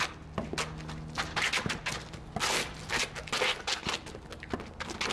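Rally on an asphalt court: sharp knocks of racket strikes and ball bounces scattered through, with sneakers scuffing and scraping on the pavement.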